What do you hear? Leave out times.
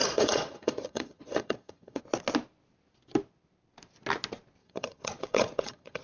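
Hands handling the covered coffee cups and temperature probes.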